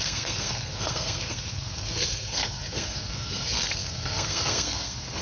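Outdoor ambience: a steady hiss with a thin, high continuous tone above it and scattered soft clicks and rustles.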